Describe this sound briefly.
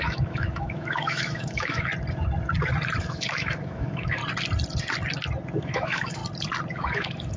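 Water splashing and dripping against a small outrigger boat moving across calm sea.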